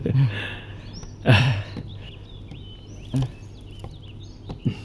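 A man's short, breathy laughter, with faint bird chirps in the background and a few small knocks.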